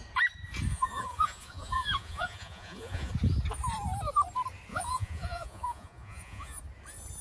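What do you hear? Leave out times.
A litter of black puppies whimpering and yipping, with many short high whines overlapping.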